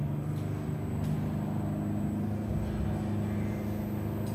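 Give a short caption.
Simulated propeller-plane engine from a flight simulator's speakers: a steady drone with several held tones.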